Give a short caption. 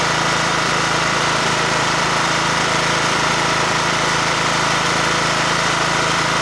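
Kohler engine of a John Deere LT150 riding mower running steadily at idle, freshly reassembled after a head gasket job and sounding sound.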